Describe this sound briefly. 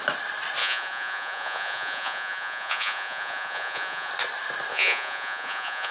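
Scattered small clicks and taps as needle-nose pliers and fingers work at the metal casing of a small AC gear motor.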